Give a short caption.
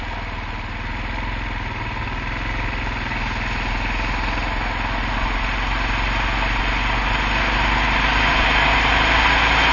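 Yamaha TT600RE's single-cylinder four-stroke engine running under way on the road, with wind rushing over the camera.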